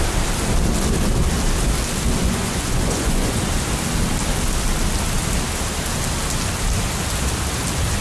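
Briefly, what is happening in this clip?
Thunderstorm.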